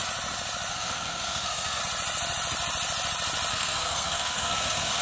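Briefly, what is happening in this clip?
A two-wheel power tiller's single-cylinder diesel engine runs steadily under load while its rotary tiller churns dry soil, a continuous rapid chugging clatter.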